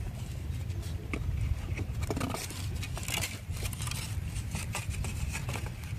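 Scattered small clicks and rustles as a bamboo fishing rod is handled on wooden planks, with a denser patch of crackling about two and a half seconds in, over a steady low rumble.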